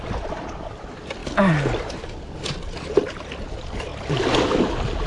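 Wind on the microphone and choppy lake water lapping at the bank, with short rustles and knocks as a large silver carp is handled into a mesh landing net; a brief grunt-like voice sound about one and a half seconds in.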